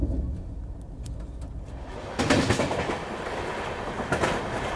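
Moving express passenger train: a low rumble, then about two and a half seconds in the wheel and rail noise suddenly grows much louder, with a few sharp clacks over the rail joints.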